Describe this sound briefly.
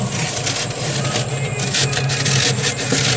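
Fingers scraping and digging soft, flaky frost off the inside wall of a freezer.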